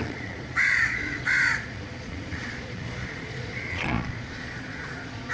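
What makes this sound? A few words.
crow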